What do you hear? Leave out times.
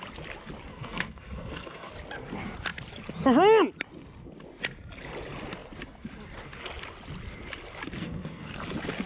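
Water lapping and sloshing against a drifting jet ski, with wind on the microphone.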